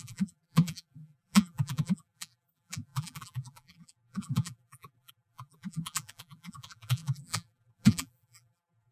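Typing on a computer keyboard: a quick, irregular run of keystrokes that stops about a second before the end.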